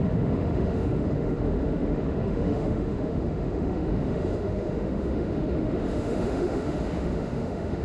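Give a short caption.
Eight-car R32 subway train passing through an underground station without stopping, its wheels rumbling and clattering on the rails.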